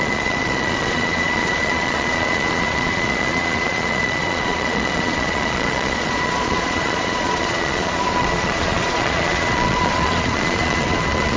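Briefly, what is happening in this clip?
Navy MH-60S Seahawk helicopter hovering, heard from inside the open cabin door.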